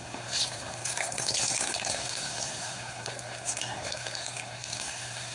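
Carimañolas (yuca fritters) deep-frying in hot oil, a steady sizzle full of sharp crackles and pops. It is busiest in the first couple of seconds and then settles a little, over a low steady hum.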